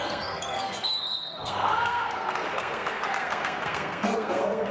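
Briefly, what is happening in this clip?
A basketball bouncing on a hardwood court during play, among the voices of players, coaches and spectators in an echoing gymnasium.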